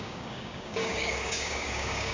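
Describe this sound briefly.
Heavy diesel construction machinery running.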